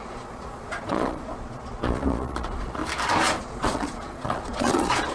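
Cardboard box being handled and opened: several short, soft scrapes and knocks as the carton is moved and its flaps folded back, with one duller thump about two seconds in.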